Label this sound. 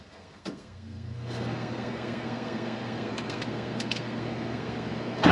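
motor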